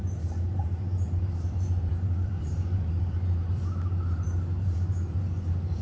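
Steady low rumble of distant city traffic, with faint bird chirps now and then.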